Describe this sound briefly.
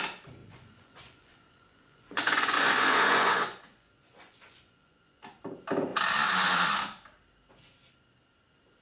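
Rope ratchet pulleys being hauled, giving a fast ratcheting buzz as the rope runs through.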